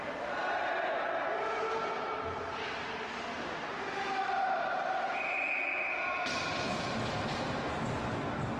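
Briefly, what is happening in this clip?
Ice hockey play heard from rinkside: players calling and shouting to each other, with scattered knocks of sticks, puck and boards.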